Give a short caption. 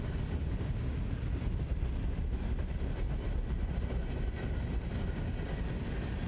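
Freight cars of a long mixed train rolling steadily past: covered hoppers, autoracks and tank cars, with wheels clattering over the rail joints.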